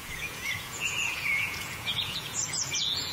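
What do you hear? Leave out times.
Wild songbirds chirping and twittering in a dense, continuous chorus of quick high calls.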